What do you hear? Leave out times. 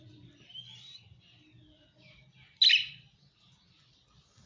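Budgerigars chirping: a few short rising chirps.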